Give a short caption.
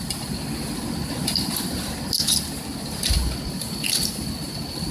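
A cat playing with a foxtail grass seed head, batting and grabbing at it: scattered short, crisp scratchy clicks and rustles, about eight in all.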